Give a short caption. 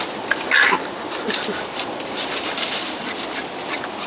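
Puppies yipping at play.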